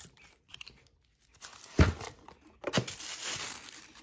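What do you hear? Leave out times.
Clear plastic bag crinkling and cardboard box rustling as a small sealed lead-acid battery is unpacked by hand, in irregular bursts. A few sharp knocks on the desk are mixed in.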